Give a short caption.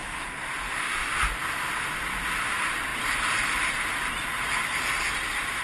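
Wind rushing over the microphone and skis hissing and scraping on packed snow as a skier runs downhill.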